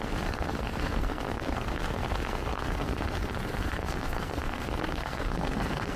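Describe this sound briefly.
Steady rain falling, a dense even hiss with scattered sharper drop ticks.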